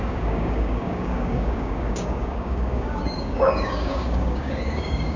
Anderlecht, Belgium - Traffic in Av Francois Malherbe
Louder traffic in this busier street. After walking past the quiet areas and gardens you definitely notice the difference here. The close cars prevent one from from hearing into the distance. Sound has closed in again.